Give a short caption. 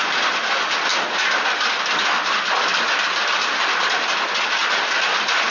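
Steady rain: a dense, even patter of many small drops ticking, bright and hissy with almost no low rumble.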